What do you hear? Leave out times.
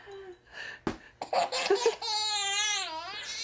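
Baby laughing in repeated bouts of belly laughs and giggles.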